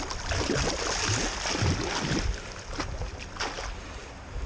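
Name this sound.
fish splashing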